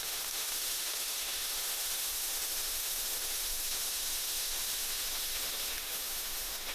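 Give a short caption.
Garden hose spray nozzle hissing as its jet of water spatters onto a foal and the wet gravel, the hiss swelling and fading as the spray is moved about.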